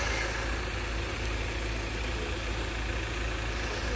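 Road vehicle engines idling in a steady low rumble.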